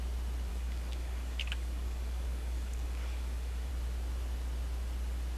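Steady hiss with a constant low electrical hum from a computer microphone's noise floor, broken by a few faint, short clicks.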